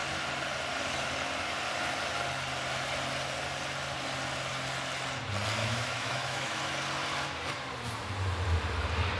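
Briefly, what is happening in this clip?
Oliver 77 Row Crop tractor's six-cylinder engine working hard under load, pulling a weight-transfer sled.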